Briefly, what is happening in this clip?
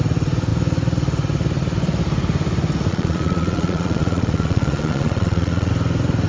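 Motorcycle engines running steadily in a low drone, heard from a moving motorcycle riding in a group of motorbikes.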